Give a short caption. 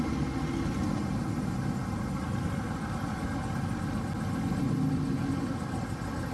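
Ford Capris and other cars in a queue with their engines running, the engine notes rising and falling several times as cars pull away.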